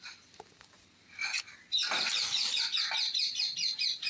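A match struck on a matchbox about one and a half seconds in, then a bird chirping in a quick run of short, high notes.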